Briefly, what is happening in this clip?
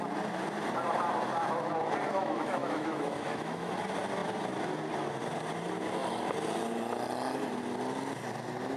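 Several banger racing cars' engines running and revving together as the pack circles a dirt oval, their pitches rising and falling over one another.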